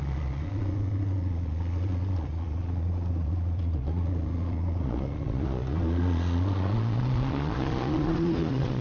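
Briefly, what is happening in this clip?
SMC Barossa 250 quad's engine running on the move.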